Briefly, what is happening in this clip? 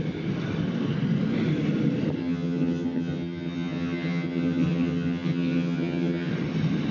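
Passenger coaches of an Intercity train passing at speed: a steady, dense rumble of wheels running on the rails.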